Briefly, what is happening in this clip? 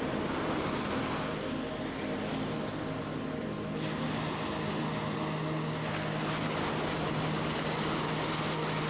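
Small ocean waves breaking and washing up a sandy beach.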